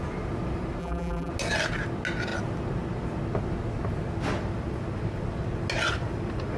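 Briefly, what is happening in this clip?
Metal spoon clinking and scraping against a sauté pan and a porcelain plate as creamy pasta is spooned out and arranged.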